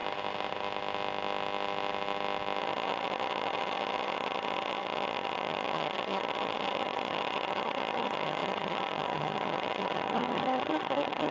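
Nordmende Elektra valve radio's loudspeaker on long wave, giving a steady buzzing hum with no station tuned in. The pitch of the hum wavers over the last few seconds as the tuning dial is turned.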